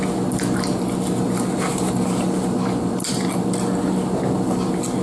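Close-up mouth sounds of a person chewing a chicken salad sandwich, with a sharper bite into the bread about three seconds in. A steady low hum runs underneath.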